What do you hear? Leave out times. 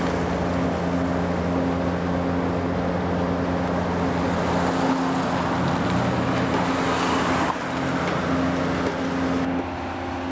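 Tunnel construction-site machinery running with a steady, even hum.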